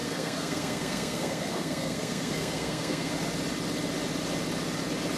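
A heavy engine idling with a steady low drone.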